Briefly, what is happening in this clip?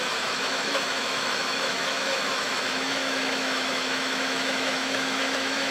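Countertop blender motor running at a steady high speed, puréeing soaked mustard seeds into a smooth paste.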